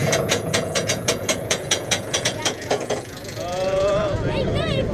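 Bobsled roller coaster's anti-rollback ratchet clicking rapidly, several clicks a second, as the car climbs the lift, stopping about two and a half seconds in. Then riders shriek and whoop with rising and falling cries as the sled starts down the track, over a steady rumble of the ride.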